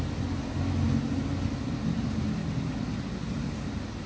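Steady low background rumble, with faint hiss above it.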